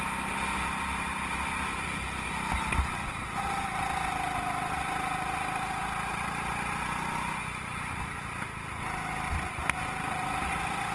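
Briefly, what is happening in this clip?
Go-kart engine running at speed, heard close from on board.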